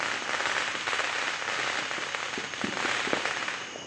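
Fireworks crackling: a dense, rapid run of many small pops that eases off a little before the end.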